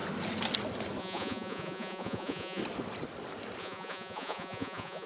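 Steady hiss of wind and water around a small fishing boat on open water, with a couple of sharp light clicks about half a second in.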